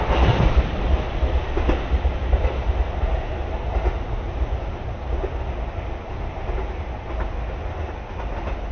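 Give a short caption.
JR East E231-series electric train accelerating away past the platform: the traction motors give a whine that rises in pitch over a low rumble, while the wheels clack over the rail joints.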